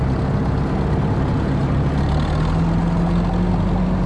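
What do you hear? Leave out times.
Engines of old heavy equipment, a Case loader tractor and a Caterpillar crawler, running steadily.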